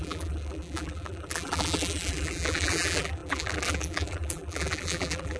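Plastic bag crinkling and rustling as dry grains are poured from it into a glass pot, with scattered small clicks; the densest rustling comes around the middle and then stops.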